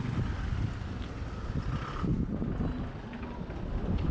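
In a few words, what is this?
motor vehicle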